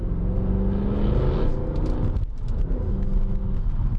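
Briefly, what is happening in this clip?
Mercedes-Benz C63 AMG (W204) 6.2-litre V8 heard from inside the cabin while driving.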